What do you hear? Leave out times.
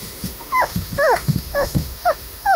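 Four-week-old black Labrador puppies whimpering faintly.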